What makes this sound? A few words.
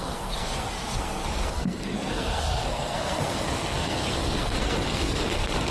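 thermite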